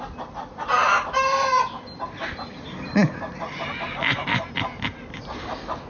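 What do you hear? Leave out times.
Chickens squawking.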